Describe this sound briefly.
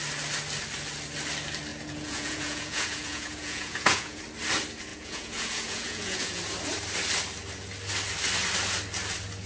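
Tissue paper crinkling and rustling as hands unwrap a box, in repeated handling strokes.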